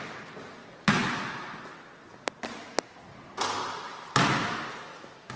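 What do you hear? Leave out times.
Basketballs bouncing on a hardwood gym floor during dribbling drills, about nine loud bounces at uneven intervals, each echoing around the empty hall.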